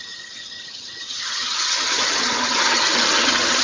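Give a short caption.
Boiling water poured from a jug and a mug into a hot Lodge 15¼-inch cast-iron fry pan of chicken and potatoes.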